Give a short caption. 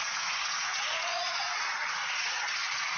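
Applause from a roomful of legislators: dense, steady clapping from many hands.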